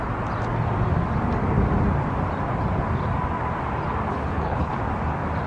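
Steady outdoor street ambience: a low, even rumble with no distinct events.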